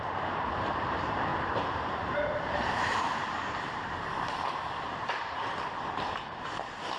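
Ice hockey play on a rink: a steady scraping hiss of skate blades on the ice, broken by a few sharp clacks of sticks and puck.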